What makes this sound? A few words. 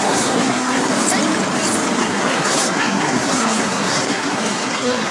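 street ambience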